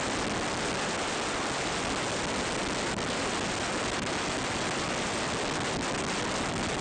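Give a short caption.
Motorcycle riding at road speed: a loud, steady rush of wind over the microphone, with engine and road noise blended underneath.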